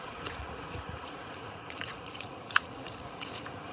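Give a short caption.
Wet clay squelching as a leg is worked up out of deep, sticky mud.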